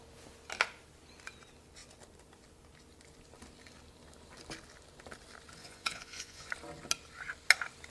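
A spatula scraping and tapping against a bowl and frying pan as chopped vegetables are tipped into the pan. The sound is a few scattered clicks and knocks, busier towards the end, with the sharpest knock near the end.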